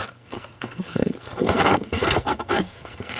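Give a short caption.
Hands handling a cardboard box and the packed parts inside it.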